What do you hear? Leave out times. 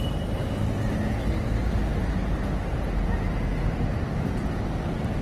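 Busy city street traffic: car engines running as vehicles move slowly along the road, a steady low rumble.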